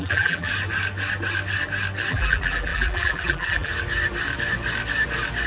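Hand hacksaw cutting through a steel concrete nail clamped in a bench vise: rapid, even rasping strokes, about five a second, after a brief pause right at the start.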